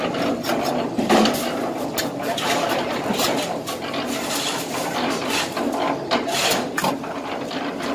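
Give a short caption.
Steel trowel scraping mortar and knocking against hollow clay bricks as they are buttered and set, in a run of short scrapes and taps.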